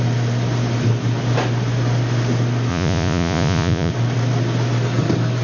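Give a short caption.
Oil-water separator machinery running: a loud, steady motor hum from the spinning separator and its electric well pump, with a few faint clicks.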